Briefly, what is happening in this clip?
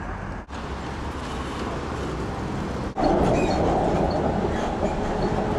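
Vienna street trams running on rails: the rumble and rattle of the ride heard from inside the car, and trams at a trackside stop where track works are under way. These come in several short clips, each starting and stopping abruptly.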